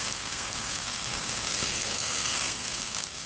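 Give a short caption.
Chicken pieces sizzling on the grate of a charcoal kettle grill: a steady high hiss with scattered small pops and clicks as the pieces are turned with metal tongs.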